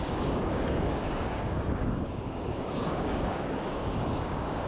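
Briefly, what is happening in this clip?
Surf washing and churning over rocks close by, with wind buffeting the microphone.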